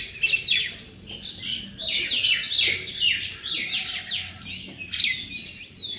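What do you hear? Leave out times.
Rose-ringed parakeets (ring-necked parrots) calling: many quick, overlapping chirps.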